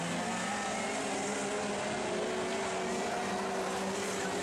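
Winged sprint car engines running hard on a dirt oval, a loud steady engine note that slowly rises a little in pitch.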